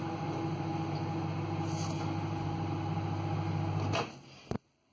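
Microwave oven running with a steady hum. About three and a half seconds in, a sharp click cuts the hum off, and a second click follows about half a second later as the oven stops.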